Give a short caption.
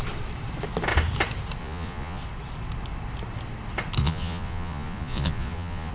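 A shrink-wrapped trading-card box being moved and set down on a mat.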